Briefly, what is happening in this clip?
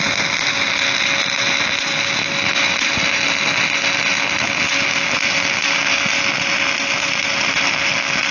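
Stick (SMAW) welding arc crackling and sputtering steadily as a fillet weld is run in the flat position. The rod is running at about 130 amps, a little hot, which makes it spatter more. A faint steady hum sits underneath.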